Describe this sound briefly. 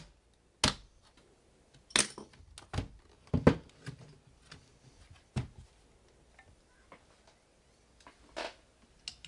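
Irregular clicks and knocks of plastic and metal as a laptop is worked on by hand: a 2.5-inch hard drive set in and the plastic bottom cover fitted and pressed back into place.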